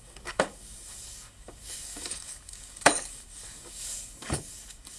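Moulded plastic tool case being packed with a battery charger and its cable: light knocks and rustling, a sharp plastic clack about three seconds in, and a duller, deeper knock about a second and a half later.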